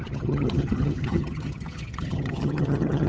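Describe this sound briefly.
A dog wading through shallow river water.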